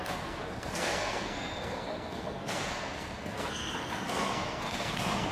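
Badminton doubles rally in a large gym: sharp racket strikes on the shuttlecock every second or so, short high squeaks of court shoes on the floor, and background chatter echoing in the hall.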